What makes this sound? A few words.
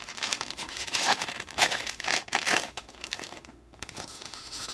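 card pack wrapper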